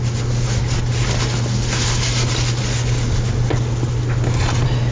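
Soft rustling and rubbing as the rim of a glass bowl is wiped clean with a paper towel, with a few light clicks, over a steady low hum.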